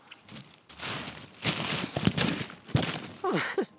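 Dry fallen leaves and forest litter rustling and crunching in bursts as they are dug through and pushed aside by hand to uncover a buried box, starting about a second in. A short falling voice sound, like a grunt, comes near the end.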